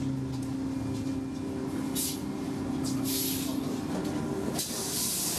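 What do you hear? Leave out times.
Inside a Gothenburg M31 tram.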